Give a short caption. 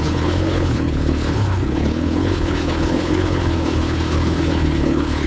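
Enduro dirt bike engine heard from on board, pulling at a steady throttle.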